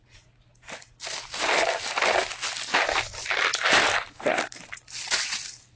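Plastic shopping bag and snack packaging crinkling and rustling as they are handled. The rustling comes in dense, irregular bursts starting about half a second in, with one sharp crackle near the end.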